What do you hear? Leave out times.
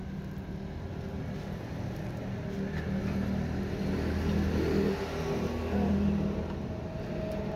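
Steady low rumble of street traffic.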